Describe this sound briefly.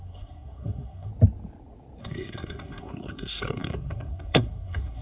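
Hard plastic clicks and taps as bulbs are pushed into the sockets of a 2003 Mercury Grand Marquis overhead dome light console.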